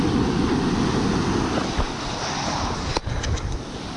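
Wind buffeting the microphone over breaking ocean surf, with one sharp click about three seconds in and a few faint ticks after it.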